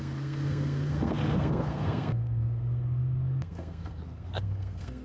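Ram pickup truck's engine and road noise heard from inside the cab while driving a gravel track: a steady low hum that drops in pitch in steps, with a few knocks and rattles from the cab.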